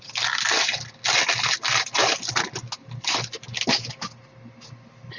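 Foil wrapper of a 2015 Topps Chrome Jumbo baseball card pack crinkling and tearing as it is ripped open, in a run of quick crackles that stops about four seconds in.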